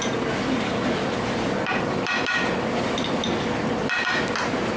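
A metal spoon clinks against a frying pan while thick paste is knocked off it. There are two groups of sharp, ringing clinks, about two seconds in and about four seconds in, over a steady background hiss.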